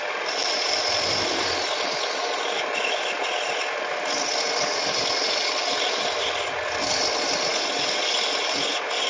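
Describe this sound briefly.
Wood-turning gouge cutting a spinning guava-root blank on a wood lathe: a steady scraping hiss of shavings peeling off, broken briefly a few times as the tool eases off.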